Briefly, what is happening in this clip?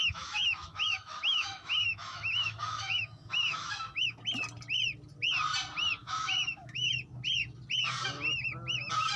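Several goslings peeping over and over, calling to their siblings and mother.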